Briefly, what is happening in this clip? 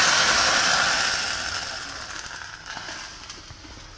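Hot coconut-oil tempering ladle hitting buttermilk curry.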